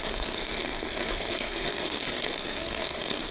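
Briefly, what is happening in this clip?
Sasuke MIG welder's arc running one continuous bead on a steel box section: a steady, dense crackling sizzle with spatter.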